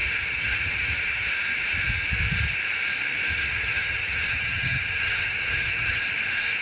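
A steady, loud chorus of insects chirring in a dense high band with a fine pulsing. Two brief low rumbles come through about one and a half and four and a half seconds in.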